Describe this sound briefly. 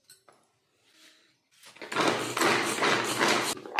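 Plastic pull-string hand chopper working.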